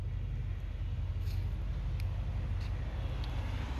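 Chevrolet Impala SS's V8 engine idling, a steady low rumble.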